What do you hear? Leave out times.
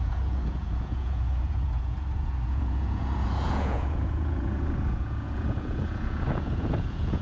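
Road noise from travelling right beside a large goods truck.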